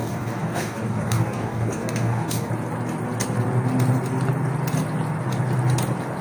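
Chicken adobo simmering in its soy-vinegar sauce in a pan, the liquid bubbling and sizzling with scattered small pops and crackles over a steady low hum.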